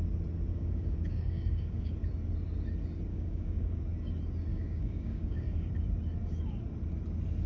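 Steady low rumble of a car driving along a highway, heard from inside the cabin: engine and tyre noise on the road surface.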